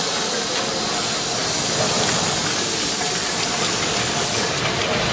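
Steady hiss of steam venting from the whaling station's plant, with a low rumble coming in near the end.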